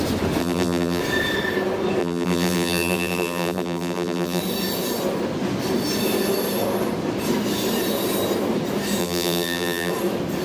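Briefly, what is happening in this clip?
Freight train of diesel locomotives and loaded tank cars rolling through a curve.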